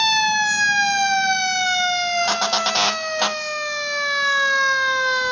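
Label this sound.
siren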